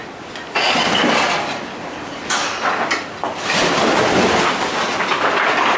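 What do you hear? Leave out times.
Green-winged macaw wing flapping in several noisy bursts with quieter gaps between, mixed with clattering as the bird lands and shifts on the wooden perches.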